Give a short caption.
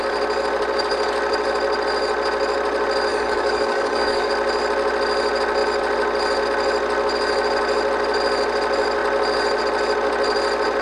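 Steady mechanical whir of a home-movie film projector running, a constant hum with several steady tones and no change throughout.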